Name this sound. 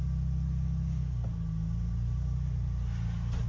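jeep engine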